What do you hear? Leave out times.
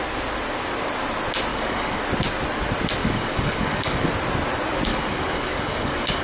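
Kitchen scissors snipping through thin slices of dried pork jerky, the blades closing with a sharp click about a dozen times at an uneven pace.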